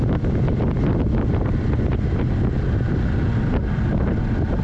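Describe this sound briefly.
Heavy wind noise on the microphone of a 1982 Yamaha XS400 Maxim ridden at speed.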